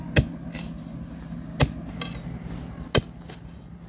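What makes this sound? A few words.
digging bar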